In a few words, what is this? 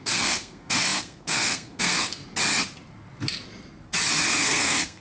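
spray can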